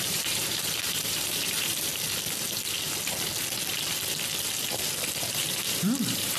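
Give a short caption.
Steady sizzle of meat frying in a pan.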